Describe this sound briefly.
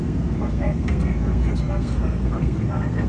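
Steady low rumble of an Airbus A330 airliner cabin in flight, with passengers talking indistinctly in the background.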